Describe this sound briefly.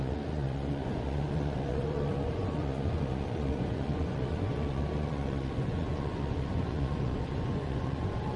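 Mumbai Metro Line 7 train running, heard from inside the carriage: a steady low rumble with faint whining tones that come and go and slide slowly in pitch.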